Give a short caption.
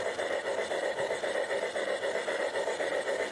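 Steady whirring hum of a G-scale model locomotive's electric motor and gears, with its wheels rolling along the track, heard close up from a camera riding on the train.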